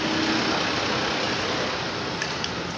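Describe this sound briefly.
Steady background hum and noise.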